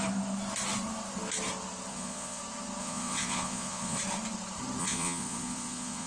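Kitchen knife chopping potato on a plastic chopping board: about six sharp knocks spaced irregularly, roughly a second apart.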